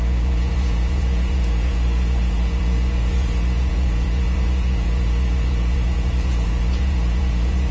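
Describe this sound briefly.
Steady low electrical hum, a mains hum with its overtones, holding even throughout with no other clear sound.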